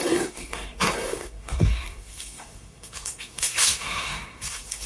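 Long clip-in hair extensions rustling as hands run through and lift the hair: several faint swishes, the strongest toward the end.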